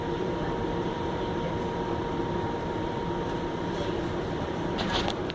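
Steady cabin noise inside a Flexity Outlook low-floor streetcar: the hum of its onboard equipment, with a thin high tone that stops about five seconds in, followed by a few sharp clicks.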